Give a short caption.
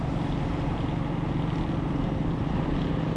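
Steady engine hum and road noise of a moving vehicle, heard from on board while driving, with no pauses or sudden events.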